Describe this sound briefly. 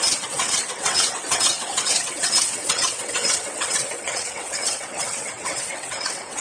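Drywall-screw heading and thread-rolling machines running, a fast, even rhythm of metallic clacking as the screw blanks are struck and rolled, with screws clinking.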